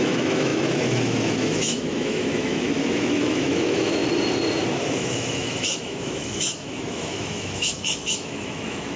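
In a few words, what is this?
dump truck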